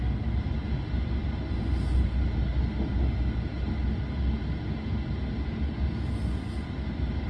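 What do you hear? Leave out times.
Steady low rumble of a Belgian Railways I10 passenger coach rolling along the track, heard from inside the coach.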